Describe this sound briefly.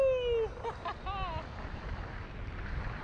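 Wind rushing steadily over the microphone of a camera flying with a tandem paraglider, with several high sliding calls over it.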